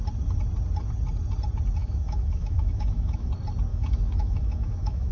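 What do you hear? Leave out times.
Steady low rumble of a car rolling slowly, heard from inside the cabin, with a light, even ticking running over it.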